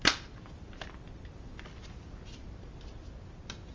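A plastic CD jewel case snapping open: one sharp click just after the start, then two faint plastic clicks as the case is handled.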